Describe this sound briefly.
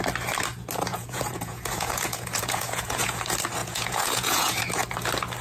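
Paper and plastic plant packaging crinkling and rustling as it is unwrapped by hand.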